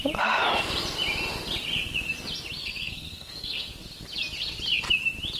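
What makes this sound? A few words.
zipper, birds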